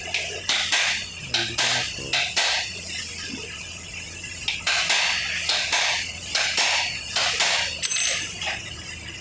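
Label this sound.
hammer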